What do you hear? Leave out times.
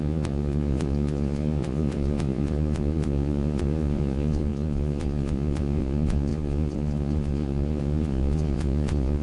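Airbus A320-200 engines and runway rumble heard from inside the cabin over the wing during the takeoff roll: a loud, steady, deep roar with faint rapid ticks over it.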